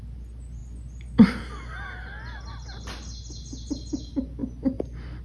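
A sudden thump about a second in, then bird calls from a bird video playing on a TV: wavering chirps and a fast high chatter. Near the end come a few light taps, about four a second.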